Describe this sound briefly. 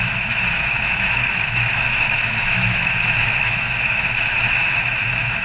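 A car driving on an open road, heard from its bonnet: steady wind and road rush over a low engine hum.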